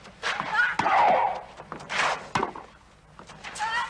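Tennis rally: a ball struck by rackets three times, about a second and a half apart, with a player's grunt on the shots.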